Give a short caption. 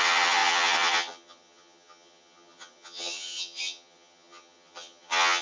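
Homemade robot arm with a coffee balloon gripper working.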